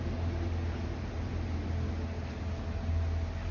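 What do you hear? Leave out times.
Steady low rumble.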